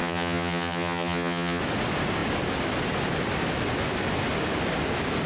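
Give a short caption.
Mountain river rushing steadily over rocks and pouring over a low concrete weir.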